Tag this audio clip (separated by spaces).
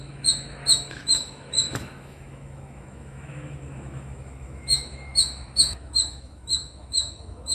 Bengaluru chirping squirrel